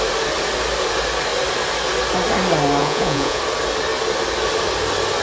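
Steady rushing noise of a hair dryer running, with a faint voice briefly about halfway through.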